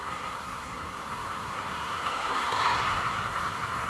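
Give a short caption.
Street traffic in a jam of motorbikes.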